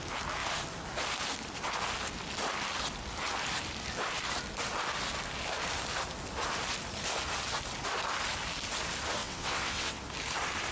Sound effects > Human sounds and actions
Walking barefoot on thick artificial grass in a small suburban backyard. Some faint suburban ambience (birds etc) can be heard in the background.